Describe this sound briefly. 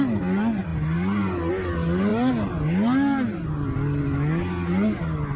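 Snowmobile engine revved in repeated throttle blips.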